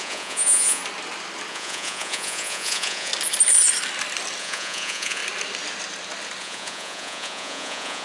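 Model steam locomotive running on a model railway track, its wheels clicking over the rail joints, loudest as it passes close about three and a half seconds in.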